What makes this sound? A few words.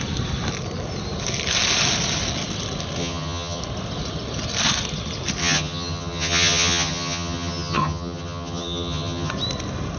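plastic bag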